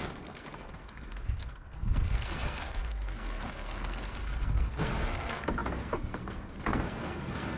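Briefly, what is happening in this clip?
Large clear plastic sheet crinkling and rustling as it is handled, with water pouring off it and splashing onto concrete. Low rumbles of wind on the microphone now and then.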